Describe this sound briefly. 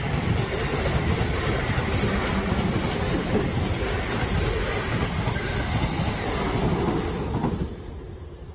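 Two coupled Class 444 electric multiple units passing on the railway.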